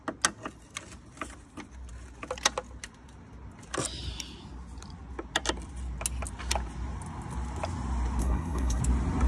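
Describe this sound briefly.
Clicks and small metallic ticks of a T25 Torx T-handle driver working the headlight's mounting bolts, which are stiff with threadlocker.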